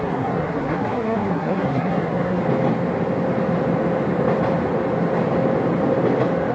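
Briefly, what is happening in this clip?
Kobe Electric Railway 1100-series electric train heard from inside the cab while running: a steady rumble of wheels on rail with faint rail-joint clicks. A traction-motor and gear whine holds one pitch.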